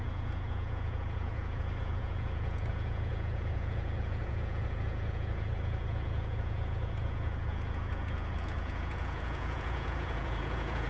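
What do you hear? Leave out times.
DAF XF 95.430's 12.6-litre straight-six diesel idling steadily, a low even rumble.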